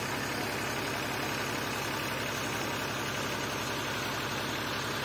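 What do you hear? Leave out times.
Tubewell pump engine running steadily with an even low pulsing, while water gushes out of the discharge pipe and splashes across the ground.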